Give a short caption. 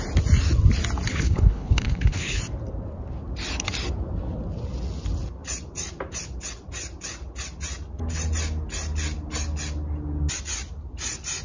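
Rust-Oleum aerosol spray-paint can spraying in many short hissing bursts.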